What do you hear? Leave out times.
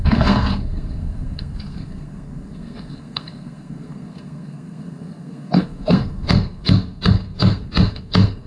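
A mallet striking the handle of a screwdriver held in a stuck screw on a Derbi engine's clutch, to break the screw loose.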